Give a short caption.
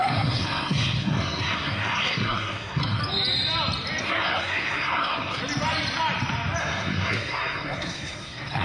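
Basketball bouncing on a hardwood gym floor amid continual overlapping shouts and chatter from players and spectators, echoing in a large hall.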